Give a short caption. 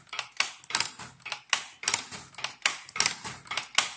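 Strapping wire buckle machine running.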